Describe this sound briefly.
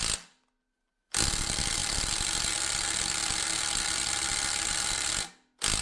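Cordless impact wrench hammering on the rusted exhaust-elbow bolts of a Massey Ferguson tractor engine. It runs in five goes.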